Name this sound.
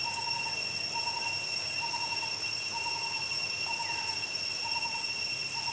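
bird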